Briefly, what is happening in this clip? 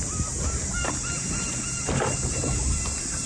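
Steady high drone of cicadas with the walker's footsteps.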